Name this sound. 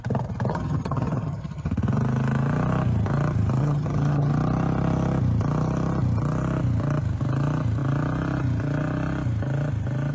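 ATV engine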